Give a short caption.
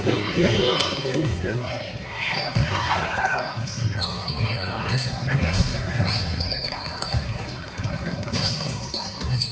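Basketball bouncing on a hardwood gym floor during a game, with players and spectators talking and calling out in the background, echoing in a large gymnasium.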